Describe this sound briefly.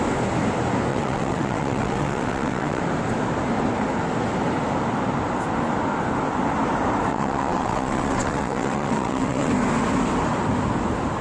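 Road traffic on a city street.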